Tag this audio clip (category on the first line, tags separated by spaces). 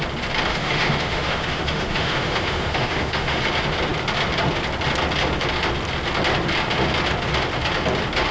Soundscapes > Indoors
ambience inside rain room roomtone weather